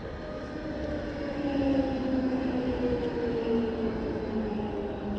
Sound effects > Vehicles
Tram 2025-10-27 klo 20.13.02
Sound recording of a tram approaching and decelerating. Recording done in Hervanta, Finland near the tram line. Sound recorded with OnePlus 13 phone. Sound was recorded to be used as data for a binary sound classifier (classifying between a tram and a car).
Public-transport, Tram, Finland